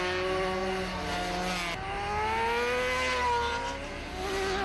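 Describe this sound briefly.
Racing motorcycle engines at high revs, the pitch climbing and falling as the bikes accelerate. The sound is made of several clips, cut abruptly one after another.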